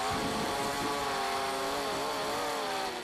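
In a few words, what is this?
racing drone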